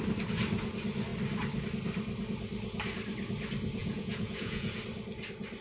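Steady low motor hum, with scattered light rattles and scratches of hands and claws on a wire-mesh cage as a siamang and a sun bear cub wrestle.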